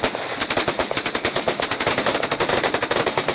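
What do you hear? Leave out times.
Several rifles fired into the air together in rapid, overlapping gunfire.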